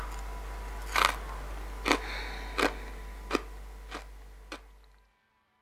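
iPhone keyboard clicks as someone taps on the phone's screen: about seven short sharp clicks, half a second to a second apart and coming slightly faster, over a low room hum, fading out about four and a half seconds in.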